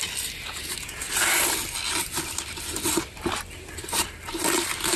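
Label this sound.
leaves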